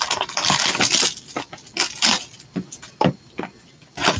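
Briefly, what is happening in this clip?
Trading-card packaging handled by gloved hands: a run of light clicks and taps.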